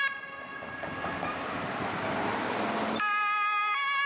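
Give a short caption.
German police two-tone sirens alternating between two pitches as police vans pass in convoy, the sound cutting abruptly between takes.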